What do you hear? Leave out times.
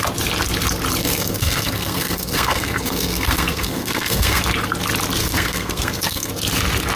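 Raw liver and pork being mixed in a soy-sauce-and-lemon marinade: irregular wet squishing and sloshing.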